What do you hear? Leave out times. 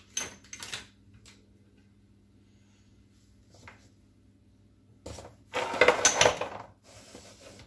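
Kitchen things being handled: scattered light knocks and clicks.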